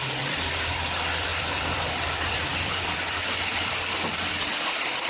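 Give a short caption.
Model train of blue Hokutosei sleeper cars running on layout track.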